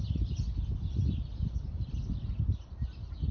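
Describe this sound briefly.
Gusty wind buffeting the microphone.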